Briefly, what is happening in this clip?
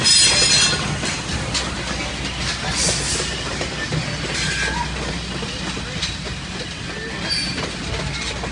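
Passenger cars rolling past on the rails, wheels clicking over the rail joints, with brief squeals.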